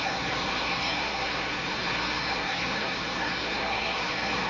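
1994 Ford F150's fuel-injected 5.0 V8 idling steadily just after a cold start, at the slightly raised idle it holds while cold.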